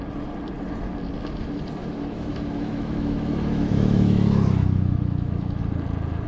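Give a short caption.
Road traffic: motor vehicles passing one after another over a steady engine hum.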